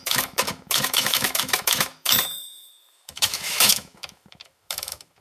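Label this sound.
typewriter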